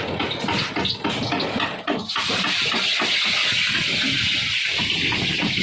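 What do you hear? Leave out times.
Sea water splashing and rushing against a boat's hull.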